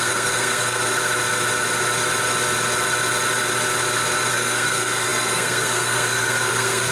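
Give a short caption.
Metal lathe turning a stainless steel bar down to diameter: the tool cuts steadily with a constant high whine from the spinning spindle and cut.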